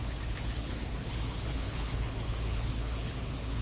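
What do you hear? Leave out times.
Truck cab interior noise while driving on a wet highway: a steady low drone from the engine and drivetrain, with a hiss of tyres on the wet road over it.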